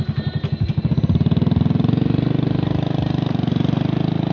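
Vehicle engine running under way, its firing pulses quickening about a second in as it speeds up, then holding steady.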